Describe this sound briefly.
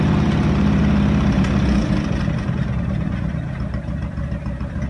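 Harley-Davidson FXR's V-twin engine idling, running on a newly fitted air cleaner and spark plug wires.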